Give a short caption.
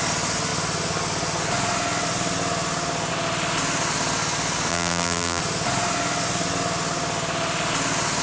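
Air supply for an HVLP cup gun running steadily: a constant motor hum with an even airy hiss as stain is fogged on at very low pressure, about one or two pounds, to lay down speckles.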